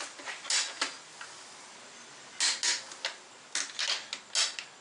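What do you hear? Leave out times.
Long torque wrench on the ARP head stud nuts of an RB25DET cylinder head, its ratchet clicking in short runs with pauses between, as the studs are gone over again at the 90 stage of the torque sequence.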